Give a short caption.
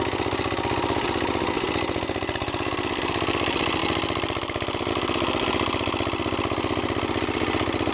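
Two-wheel walking tractor's single-cylinder diesel engine running steadily with a rapid, even chugging while its cage wheels churn through paddy-field mud.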